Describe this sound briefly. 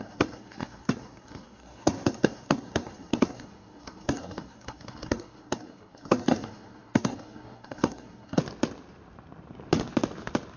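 Fireworks display.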